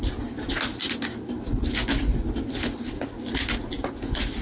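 A fork poking and scraping through salad in a clear plastic clamshell container, giving a string of irregular sharp plastic clicks and taps.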